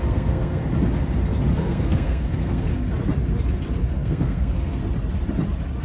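Moving railway passenger carriage heard from inside: a steady low rumble of the running train, with irregular knocks and rattles from the coach. The sound fades out near the end.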